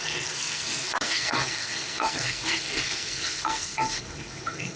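Chopped tomatoes and onions frying in a stainless-steel kadai, sizzling as a spoon stirs them, with several sharp knocks and scrapes of the spoon against the ringing steel pan. The sizzle dies down a little near the end.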